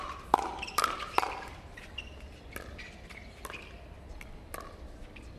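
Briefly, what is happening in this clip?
Pickleball rally.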